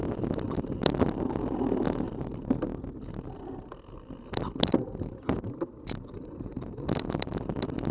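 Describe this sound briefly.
Rocky Mountain Element 930 mountain bike rolling down a rough dirt singletrack, heard through a camera strapped to the bike: a steady rumble of tyres and frame with frequent sharp rattles and knocks over bumps.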